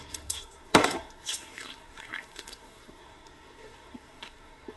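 Aluminium cola can handled and drunk from: a sharp click, then a louder crack about a second in, followed by quiet gulping sounds.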